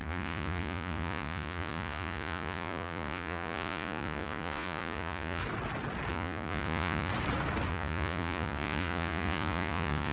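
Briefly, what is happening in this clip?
Steady tyre and wind noise of a Mercedes-Benz car driving along a paved road, with no changes.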